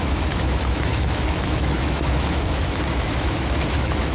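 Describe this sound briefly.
Steady rain falling on the leaves of a forest, an even hiss dotted with faint drop ticks.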